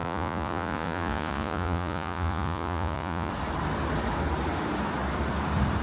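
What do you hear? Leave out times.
Road traffic on a city street.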